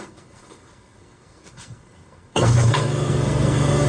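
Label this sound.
table saw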